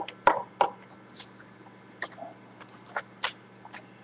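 A cardboard trading-card box being opened by hand: irregular light clicks, scrapes and paper rustles as the lid flap and the paper cover over the packs are moved.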